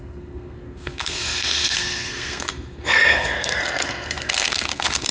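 Crinkling and rustling of trading-card pack wrappers being handled, with crackles that come thick and fast over the last second or so.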